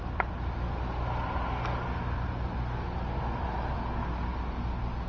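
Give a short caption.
Steady low rumble and hiss of background noise.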